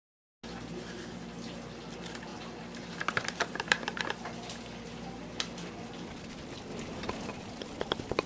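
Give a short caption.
A plastic bag crinkles as seasoned seaweed flakes are shaken out of it onto rice. After a brief cut, a plastic rice paddle mixes the rice in a ceramic bowl, with scattered light clicks and taps that come in quick clusters.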